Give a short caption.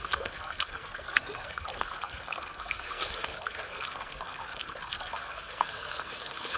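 Shallow stream rippling steadily over rocks.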